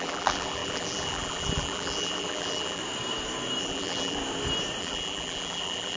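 Insects chirring steadily in a high-pitched, slightly pulsing tone, with one sharp tap about half a second in.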